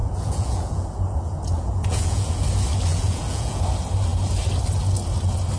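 Water ladled onto a hot tent stove flashing to steam: a sharp hiss starting about one and a half seconds in and dying away over a couple of seconds.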